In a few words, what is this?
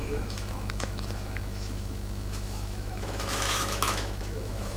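billiard balls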